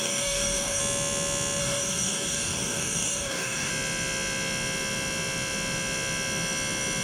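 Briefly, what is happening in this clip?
Ultrasonic cleaning tank running with its small liquid-circulation pump: a steady electric hum and whine made of several high tones.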